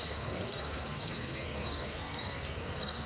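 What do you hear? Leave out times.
A steady, high-pitched chorus of chirping insects with a fast, even pulse.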